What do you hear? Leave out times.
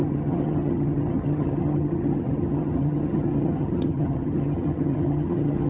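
Steady, low cabin drone of an airliner descending to land, heard from inside the cabin: engine noise and rushing air, even throughout.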